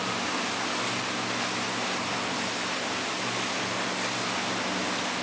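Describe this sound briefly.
Tow boat's inboard engine running steadily under way, its low hum under a constant rush of churning wake water and wind.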